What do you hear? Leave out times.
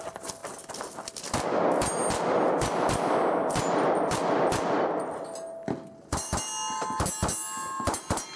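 Repeated revolver shots, the steel plate targets clanging and ringing when hit.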